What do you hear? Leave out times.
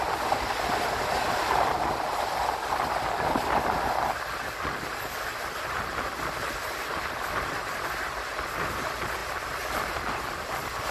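Running noise of a moving ICF passenger coach.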